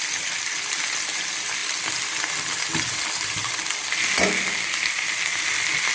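Diced mixed vegetables sizzling steadily in hot mustard oil in an aluminium kadai, just added and being stirred with a slotted spoon. A sharp metal knock comes about four seconds in.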